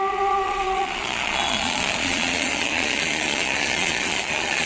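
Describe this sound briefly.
An Indian Railways electric locomotive sounds two short horn blasts.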